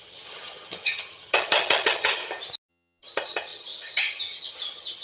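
A quick run of sharp taps on ceramic wall tiles as they are knocked into place in fresh mortar, about six in under a second, starting a little over a second in. The sound drops out for a moment near the middle, and birds chirp in the background.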